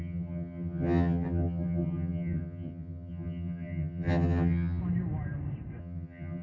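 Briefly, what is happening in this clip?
Talk from a car radio heard inside a moving car's cabin over steady road and engine noise.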